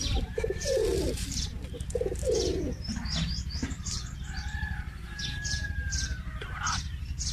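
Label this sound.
dove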